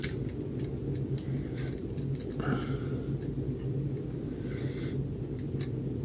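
Small precision screwdriver turning the screw of a PCB screw terminal block to clamp a power wire: a scatter of light clicks, mostly in the first two seconds and once more near the end, with two soft scrapes in between.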